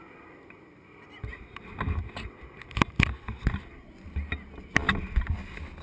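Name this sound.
microphone noise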